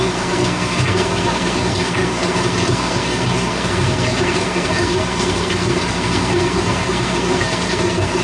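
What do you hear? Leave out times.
Pump and water circulation of a 200-gallon aquarium: a steady pump hum under faint, constant trickling water.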